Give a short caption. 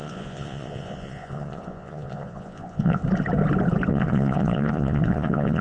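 Scuba diver breathing through a regulator underwater.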